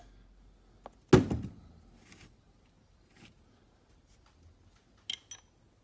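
Engine parts handled on a workbench: one loud knock about one and a half seconds in, with lighter taps and clicks scattered after it and two sharp clicks near the end.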